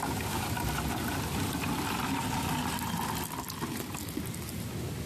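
Liquid poured from a plastic measuring jug into the neck of a plastic bottle, running steadily and tapering off about three and a half seconds in.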